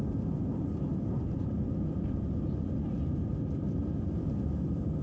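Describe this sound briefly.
Airbus A319 jet engines at takeoff thrust, heard inside the passenger cabin as a steady loud rumble with a faint whine on top, through liftoff and initial climb.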